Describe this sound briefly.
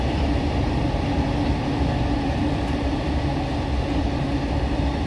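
Freight train wagons rolling past at speed, the wheels running on the rails in a steady, continuous din.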